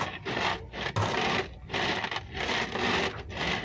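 Coins rattling and jingling inside an orange plastic coin bank as it is shaken in repeated bursts, with coins spilling out onto cardboard.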